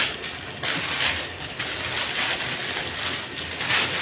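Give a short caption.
Clear plastic packaging crinkling and rustling as it is handled and pulled open.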